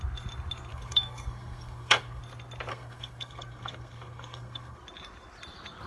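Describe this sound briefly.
Metal clinks from handling a Kubota BX24 tractor's front wheel hub and lug nuts while fitting the wheel.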